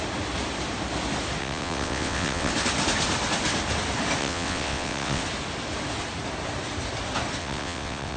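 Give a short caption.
Freight train passing at close range.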